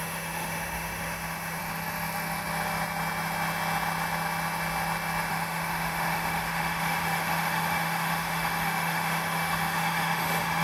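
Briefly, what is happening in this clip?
Bench stepper motors driven by a CNC controller during a homing move, giving a steady hum with an even whirring hiss.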